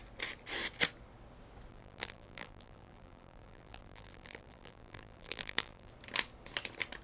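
A paper mailing envelope being handled and torn open by hand: a series of short paper rustles and rips, the loudest cluster about half a second in.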